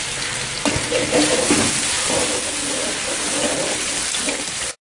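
Cornflour-coated chicken pieces deep-frying in hot oil in a metal wok, a steady sizzle with a sharp knock about a second in. The sound drops out for a moment near the end.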